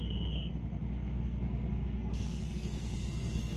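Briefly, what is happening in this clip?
Narrow-gauge NDM6 diesel locomotive idling with a steady low engine hum.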